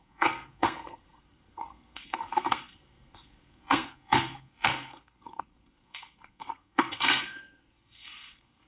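Cooked blue crab shells cracking and snapping as they are broken apart by hand. Two sharp cracks come near the start and three about half a second apart midway. A longer crunching crackle follows.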